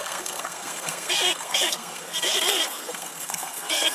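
Creek water trickling and splashing around a gold pan as it is dipped and worked in the stream, over the steady flow of the creek.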